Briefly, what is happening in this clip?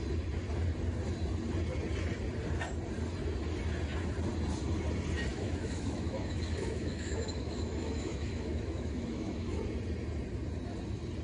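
Freight train of covered hopper cars rolling past: a steady, loud rumble of steel wheels on rail, with a few short clanks.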